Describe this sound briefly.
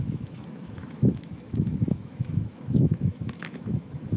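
Paper cards and inserts being handled and shuffled out of a cardboard box, with irregular soft taps and rustles.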